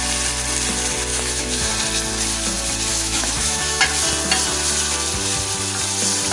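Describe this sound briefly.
Diced onion sizzling as it fries in a saucepan, stirred with a spatula that now and then ticks against the pan.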